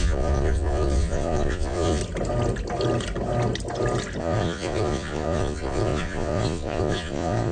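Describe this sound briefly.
Electrolux 8.5 kg top-loading washing machine running its wash cycle, water sloshing in the tub in a steady, repeating rhythm as the agitator works back and forth.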